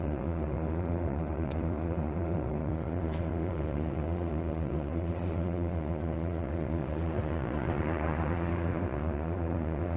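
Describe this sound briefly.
Volvo 7000A articulated city bus's Volvo D7C six-cylinder diesel engine and ZF 5HP592 automatic gearbox running with a steady hum.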